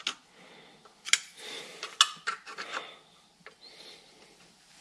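Hand-tool handling noise at a mini lathe's change-gear end: irregular sharp metal clicks and short scrapes as a screwdriver and fingers work on the gears and cover, a few of the clicks louder than the rest.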